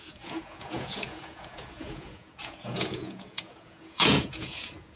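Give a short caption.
Felt-tip marker rubbing on pattern paper as it is drawn along a clear plastic curve template.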